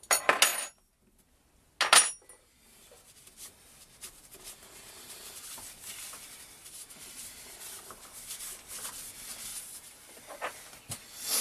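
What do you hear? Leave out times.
Steel chuck key working the jaw screws of a four-jaw lathe chuck: a string of sharp metallic clicks and clinks with short pauses between them. Later comes a faint steady rubbing, ending in a loud metallic clank.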